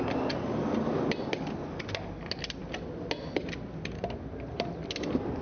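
Ratcheting torque wrench tightening a car's alloy-wheel bolts: sharp, irregular clicks of the ratchet, a few a second, as the wrench is worked back and forth.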